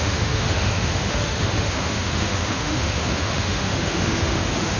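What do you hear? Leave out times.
Steady rushing splash of a small waterfall pouring into a pond, cutting out briefly a few times.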